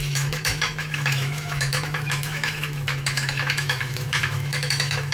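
Wooden spatula stirring a thick chicken curry in an aluminium pot, with irregular scrapes and knocks against the pot's sides and bottom, over a steady low hum.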